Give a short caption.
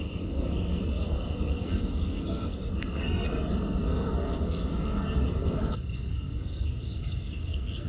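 Outdoor ambience with a heavy low rumble and birds calling faintly in the background.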